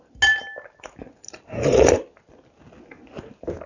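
A metal spoon clinks against a ceramic soup bowl, ringing briefly, about half a second in. Soup is slurped off the spoon around two seconds in, followed by soft chewing.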